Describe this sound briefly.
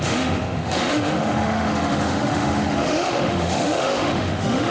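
Mud truck engine revving hard with the tires spinning as it churns through deep mud.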